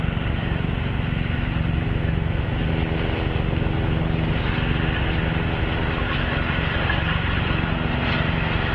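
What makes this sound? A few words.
helicopter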